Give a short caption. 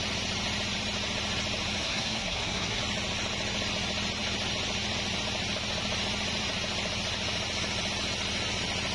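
Band sawmill running, its blade sawing lengthwise through a log: a steady hiss and whine over the low hum of the mill's motor.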